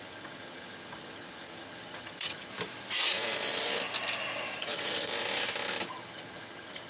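Hand-tool work on a component lead with orange-handled pliers: one sharp snip-like click about two seconds in, then two hissing, rasping noises of about a second each.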